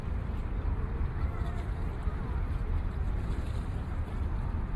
the Bund, Shanghai - Stood by the river
sound of the Boat traveling through, Many tourists, In the back of the clock tower chimes, Binaural recordings, Zoom H6+ Soundman OKM II
Huangpu, Shanghai, China, 2 December 2013